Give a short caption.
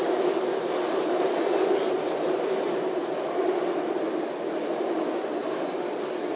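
Moscow metro train running between stations, heard from inside the carriage.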